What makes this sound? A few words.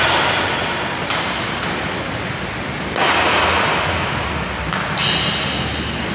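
badminton racket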